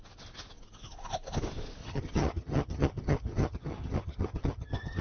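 Purple potato chips and their plastic bag crackling as they are handled, a dense run of crisp clicks. A short high squeak sounds near the end.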